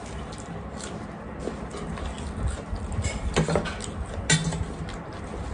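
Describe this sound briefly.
Close-up eating sounds: puffed, deep-fried bhature bread crackling as it is torn by hand.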